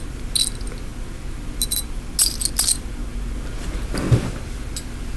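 Small metal pin-back buttons clinking together as they are handled, a handful of sharp clicks in the first three seconds. About four seconds in comes a softer rustle with a low thump.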